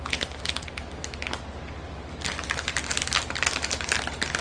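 Plastic packaging crinkling as items are handled, in scattered crackles that thicken from about halfway through to near the end.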